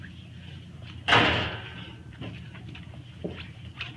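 A single sharp bang about a second in, fading over about half a second, amid faint clicks and rustling.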